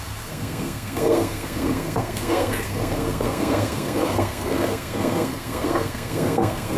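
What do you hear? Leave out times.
Steel knife blade stroked back and forth across a whetstone while one side of the edge is sharpened.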